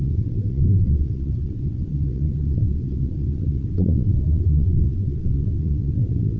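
Low, muffled rumble of a car's cabin while driving on a wet road, with a light knock about three and a half seconds in.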